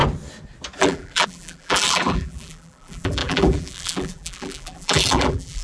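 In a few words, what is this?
cordless drill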